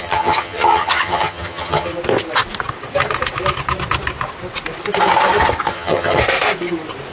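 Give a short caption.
Light irregular clicking, tapping and rustling of plastic and metal parts being handled, as a router's antenna board and casing are fitted back onto its heat sink.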